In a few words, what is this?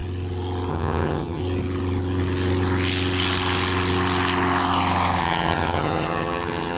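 propeller airplane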